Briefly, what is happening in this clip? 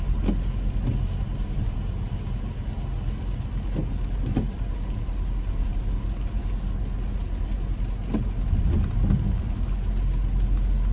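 Steady low rumble of a car driving on a wet road, heard from inside the cabin, with scattered light taps of raindrops on the windshield.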